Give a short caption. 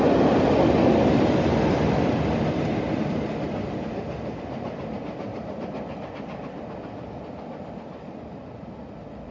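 GWR Castle class 4-6-0 steam locomotive 'Clun Castle' and its passenger coaches running through a station.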